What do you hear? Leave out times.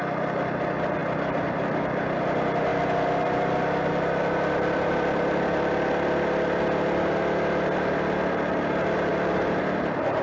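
Four-stroke motorized bicycle engine running under way, steady and loud, its pitch drifting slowly up and down as the speed changes.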